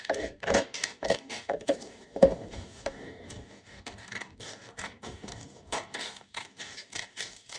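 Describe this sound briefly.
Scissors snipping through a sheet of paper in quick runs of short cuts, trimming its edge.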